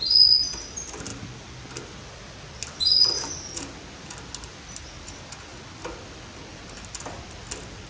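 Domestic canary giving two short chirping calls, about three seconds apart, with a few faint light clicks after them.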